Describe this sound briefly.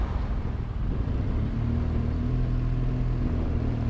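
BMW R1200GS boxer-twin motorcycle engine running under way, heard over heavy wind rumble on the microphone.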